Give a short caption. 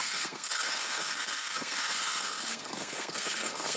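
Wood lathe running while a hand-held turning tool cuts the face of a spinning segmented wood blank: a continuous scraping cut with many sharp clicks and a faint steady whine from the lathe.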